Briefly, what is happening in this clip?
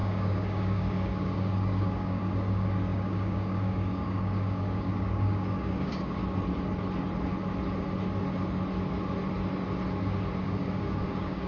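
V-Zug Adora 4 washing machine (early-1970s model 049) running a wash, its motor humming steadily as the drum turns the laundry slowly.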